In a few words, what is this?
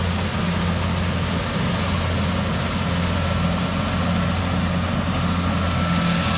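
combine harvester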